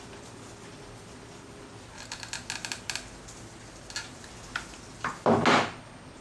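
Hands working a hot glue gun on a fabric-covered lampshade: a run of short crisp clicks and rustles, a few single clicks, then a louder brief scraping rustle near the end as the glue gun is put back down on the wooden bench.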